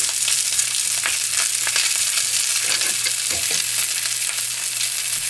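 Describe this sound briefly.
Salted mackerel frying in oil in a pan.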